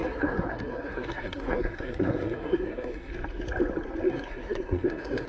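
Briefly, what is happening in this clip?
Muffled underwater sound picked up by a submerged action camera: water rushing and bubbling, with a faint steady hum and many small crackling clicks.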